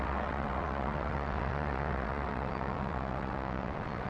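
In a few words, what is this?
ambient noise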